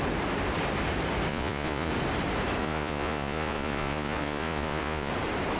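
Subway train rolling slowly along the yard track: a steady rumble of steel wheels on rail, easing slightly near the end.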